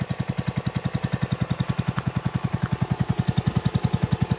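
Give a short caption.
Kubota GS280 single-cylinder four-stroke gasoline engine driving a high-pressure water pump, running steadily along with the hiss of the pump's water jet.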